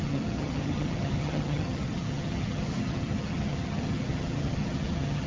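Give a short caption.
Cummins ISL diesel engine of a 2008 Gillig Phantom transit bus, heard from inside the cabin as the bus accelerates.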